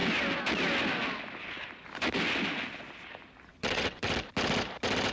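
Small-arms gunfire in a firefight: a dense rattle of shots for about two seconds, a second shorter volley, then about five sharp separate shots in quick succession near the end.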